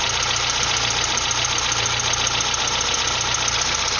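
Mitsubishi van's carburetted four-cylinder engine running steadily at idle, heard from inside the cab.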